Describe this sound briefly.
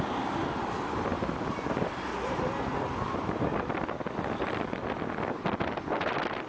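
Race team cars driving past in a steady line, engines running and horns tooting, over continuous road and crowd noise.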